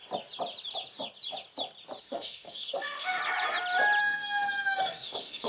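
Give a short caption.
A brood of chicks peeping continuously and high-pitched, while a mother hen clucks steadily and low to them.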